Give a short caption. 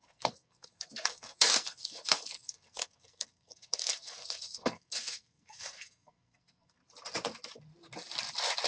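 Wrapping and packs of a box of 2020 Bowman Draft baseball cards being torn open and crinkled, in a run of irregular rips and crackles with short pauses.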